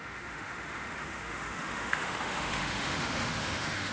Sound effects > Vehicles
A car passing by in Tampere, Finland. Recorded on an iPhone 16's built-in microphone. This clip is recorded for the COMP.SGN.120 Introduction to Audio and Speech Processing course project work in Tampere University.